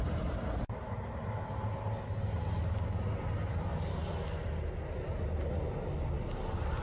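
Heavy diesel truck driving past, its engine a steady low drone over road noise. The sound breaks off abruptly about half a second in and carries on with the same kind of drone.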